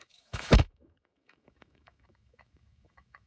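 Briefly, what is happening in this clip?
Sealed plastic bags of plastic toy train track pieces being handled: scattered clicks and knocks.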